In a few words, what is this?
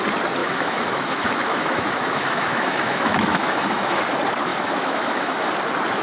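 footsteps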